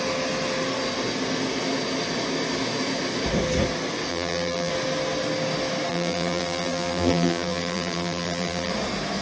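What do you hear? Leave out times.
Vacuum cleaner running steadily with a hum, drawing T-shirts into its wide hose nozzle, with a few brief knocks along the way.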